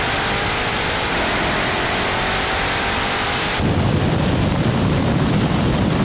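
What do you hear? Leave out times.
Loud wind noise on the microphone of a camera mounted outside a car at speed.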